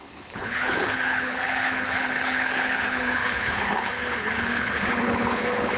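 Electric immersion blender switching on about half a second in and running steadily, puréeing cooked vegetable soup in a stainless steel pot.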